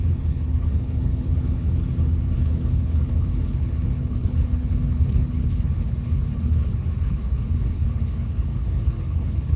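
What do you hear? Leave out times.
Steady low rumble of a moving bus, engine and road noise heard from inside the cabin.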